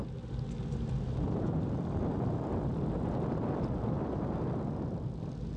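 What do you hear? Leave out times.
Wind buffeting the microphone of an action camera on a moving road bike: a steady low rumble.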